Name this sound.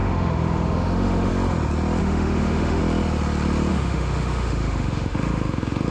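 dirt bike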